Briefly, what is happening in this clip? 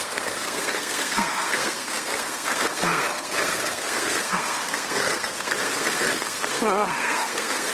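Sled runners hissing and scraping steadily over packed snow during a fast downhill ride.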